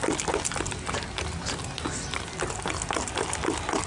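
A hand beating wet ground matar-dal (split pea) paste in a steel bowl: repeated short slaps, two near the start, fainter ones in the middle, and a quicker run near the end. The paste is being whipped by hand to aerate it, so the bori come out light rather than hard.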